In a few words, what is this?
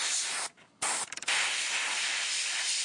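airbrush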